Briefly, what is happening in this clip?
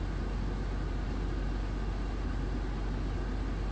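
Steady engine drone and road noise inside a truck's cab while driving.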